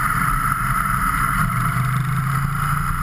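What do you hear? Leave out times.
Steady rush of wind and road noise on a camera mounted on a moving vehicle, with the vehicle's engine faintly rising and falling in pitch as the speed changes.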